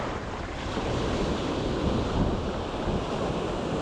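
Ocean surf washing up over the sand at the shoreline, a steady rushing noise, with wind rumbling on the microphone.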